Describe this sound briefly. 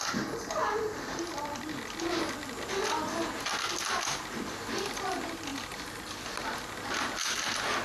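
Plastic Rubik's Cube layers being twisted quickly by hand.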